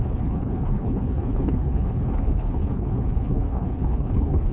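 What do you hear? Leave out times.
Steady road noise of a car driving at highway speed, heard from inside the cabin: a constant low rumble of tyres and engine with a fainter hiss above it.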